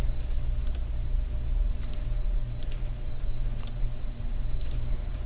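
Computer mouse clicking, several single clicks about a second apart, over a steady low electrical hum.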